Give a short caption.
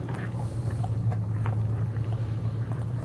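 Boxer bitch licking and mouthing her newborn puppy to clean it after whelping: irregular wet licking and smacking clicks, over a steady low hum.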